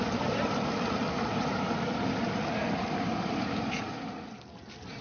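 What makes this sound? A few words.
cooking pot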